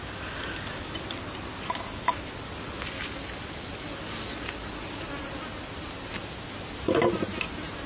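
Insects droning steadily at a high pitch. A couple of light clicks come about one and a half seconds in, and a short clatter about six and a half seconds in is the loudest sound; it fits a steel cleaver being set down on a wooden chopping board.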